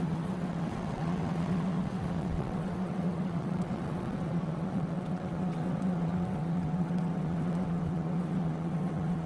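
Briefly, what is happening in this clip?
Amtrak Silver Star passenger train moving past at close range: a steady low hum over continuous train rumble.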